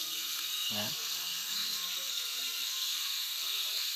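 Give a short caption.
A steady hiss, with faint small clicks and rattles of a motorcycle starter motor's metal parts being handled as its brush plate and housing are fitted together.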